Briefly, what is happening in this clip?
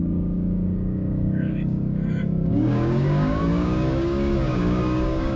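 Whipple-supercharged Ford F-150 engine heard from inside the cab, running and revving under hard acceleration.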